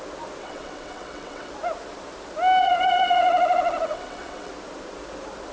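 Owl hooting: a short hoot about two seconds in, then a long wavering hoot of about a second and a half that sinks slightly in pitch, over a faint steady hiss.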